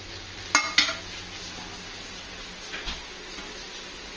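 A metal utensil clanking against a cooking pan while fried rice is stirred: a sharp clang about a second in and a duller knock about three seconds in, over a steady low hum.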